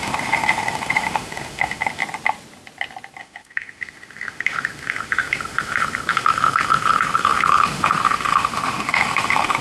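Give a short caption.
Espresso flowing from a bottomless portafilter on a La Marzocco Linea Mini into a cup: a steady crackling, trickling stream with a faint hum.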